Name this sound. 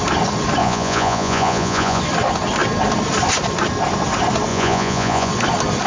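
machine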